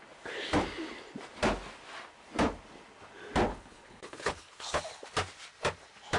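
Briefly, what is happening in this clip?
Pistol gunfire.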